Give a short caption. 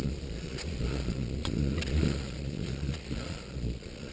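Skis gliding on snow during a skate-skijoring run, with wind buffeting the microphone in an uneven low rumble. Thin clicks come now and then.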